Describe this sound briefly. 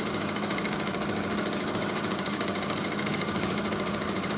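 Janome domestic sewing machine running steadily and stitching without a pause, free-motion thread painting with the fabric moved by hand.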